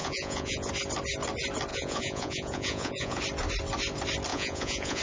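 Hand trigger spray bottle being squeezed in quick repeated strokes, about three a second, each stroke a short hiss of mist.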